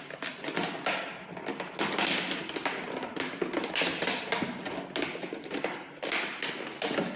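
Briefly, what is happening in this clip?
A large thin-walled plastic water bottle crackling and crinkling as it is cut open with a utility knife.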